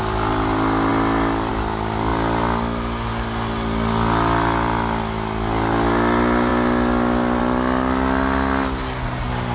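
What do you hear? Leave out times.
KTM Duke 390's single-cylinder engine under way.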